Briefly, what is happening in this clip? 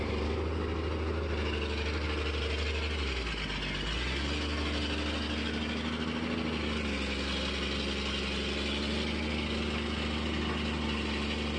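Komatsu crawler excavator's diesel engine running loud and steady under load as the machine tracks along.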